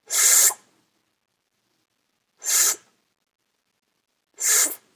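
Three short breaths into a close microphone, about two seconds apart, each about half a second long, with dead silence between them.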